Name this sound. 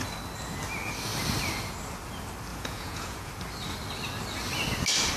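forest ambience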